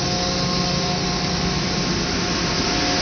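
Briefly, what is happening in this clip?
Steady whirring rush of an FS E.402A electric locomotive's cooling blowers.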